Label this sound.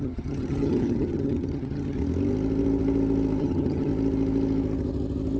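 motorcycle engine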